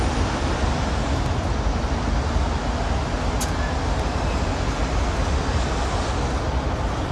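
Steady outdoor city background noise with a heavy low rumble, dipping a little between about two and four seconds in; one faint click comes about midway.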